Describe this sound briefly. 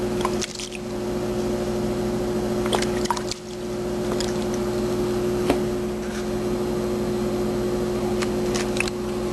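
Ultrasonic cleaner running with a steady electrical buzz.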